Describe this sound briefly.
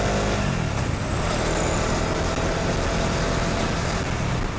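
Bajaj Dominar 400's single-cylinder engine pulling under acceleration.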